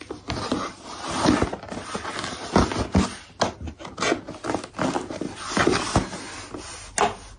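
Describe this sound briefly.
A cardboard mailer being torn open and handled by hand: irregular tearing, crinkling and scraping of cardboard, with sharp clicks and rustles throughout.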